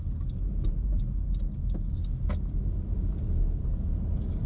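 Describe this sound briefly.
Car interior road noise while driving: a steady low rumble of tyres and engine, with scattered light clicks over it.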